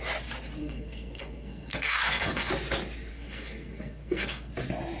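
Pages of a large, heavy hardcover book being turned by hand: paper rustling and swishing in a few short strokes, the loudest and longest about one and a half seconds in.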